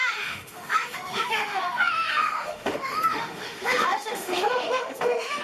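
Several children talking and calling out at once, their high voices overlapping.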